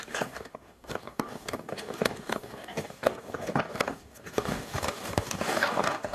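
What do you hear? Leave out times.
Cardboard box being opened and handled: a run of small clicks, taps and scrapes as the lid is worked open.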